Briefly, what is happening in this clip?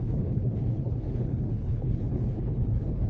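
Steady low rumble inside the cabin of an Airbus A320-232 rolling along the runway after landing, from the tyres on the concrete and the wing-mounted IAE V2500 engines.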